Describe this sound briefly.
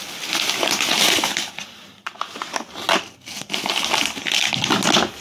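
Crinkling and rustling of plastic snack packets, potato chip bags and foil pouches, being handled and set down, in irregular bursts with short pauses between them.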